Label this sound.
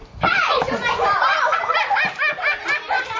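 children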